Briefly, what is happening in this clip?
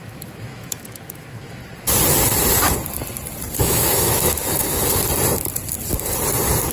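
Beef steak sizzling on a wire grill rack over charcoal, a steady hiss with scattered crackles and pops from the coals.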